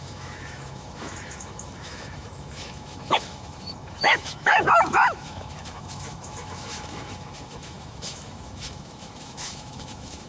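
Dog barking: a quick burst of about five short, sharp barks about three to five seconds in.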